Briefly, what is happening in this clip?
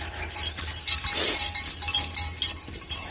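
Footsteps crunching and rustling through dry fallen leaves on a trail as a person walks with dogs running alongside, with light metallic clinking mixed in.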